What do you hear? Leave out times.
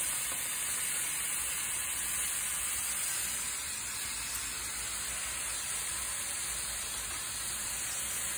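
Marinated pork chops sizzling on an electric indoor grill plate.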